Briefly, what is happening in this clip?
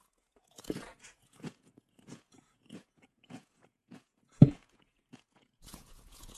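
Chicken feet being chewed: irregular crunching and cracking of bone and cartilage between the teeth.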